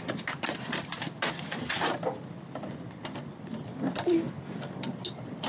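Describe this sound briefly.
Scattered clicks, taps and light knocks of hands and tools working around the upper intake manifold in a car's engine bay, with no steady rhythm.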